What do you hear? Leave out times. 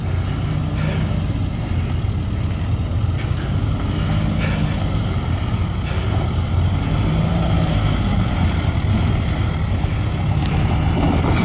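Nissan Navara ute's engine running steadily at low revs as it crawls over deep ruts, slowly getting louder as it comes closer.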